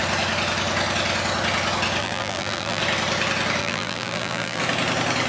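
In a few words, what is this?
motorcycle engine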